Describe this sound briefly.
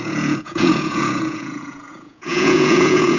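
Brown bear roar played on a loop.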